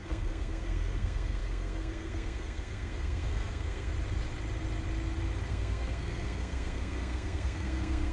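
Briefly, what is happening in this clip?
Dennis Trident double-decker bus's engine and automatic transmission heard from the upper deck as the bus drives, a strong low rumble under a pitched drone.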